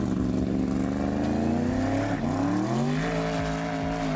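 Drag-race car's engine held at high revs during a burnout to warm the tyres, with a rushing hiss alongside. The engine note sags a little, climbs back up about two seconds in, holds, and cuts off just before the end.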